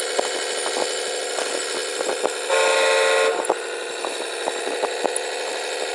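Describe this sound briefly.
Radio-controlled Globe Liner semi-truck running through snow.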